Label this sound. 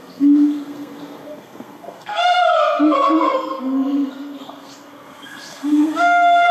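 gorilla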